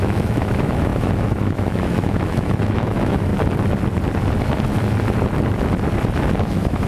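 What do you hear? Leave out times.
DJI Phantom 2 quadcopter's motors and propellers running in flight, a steady low hum, heard up close from a GoPro mounted on the drone, with wind and prop-wash rushing over the microphone.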